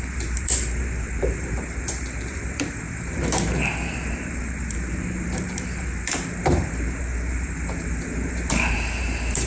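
Sparse light clicks and knocks, a few seconds apart with the sharpest about half a second in, as a kayak trolling motor's shaft is swung in its mount by a homemade steering handle, over a faint low hum. The motor itself is not running.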